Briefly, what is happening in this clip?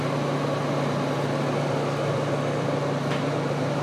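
Frigidaire 12,000 BTU window air conditioner running on fan only.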